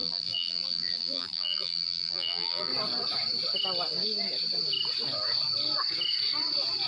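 Night insects trilling: a continuous high, steady drone with a shorter chirp repeating roughly once a second, over faint voices of people talking in the distance.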